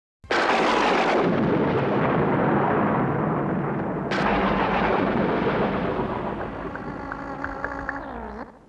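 Thunder: a sudden loud thunderclap about half a second in after a moment of silence, rumbling and slowly dying away, with a second crack about four and a half seconds in.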